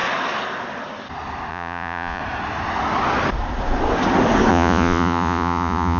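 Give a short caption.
BMW 5 Series sedan driving past: a smooth rush of tyre and wind noise without a distinct engine note.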